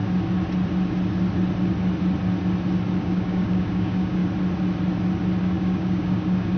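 Steady cabin drone of a jet airliner in flight: engine and airflow noise heard inside the cabin, a constant low hum over an even rush.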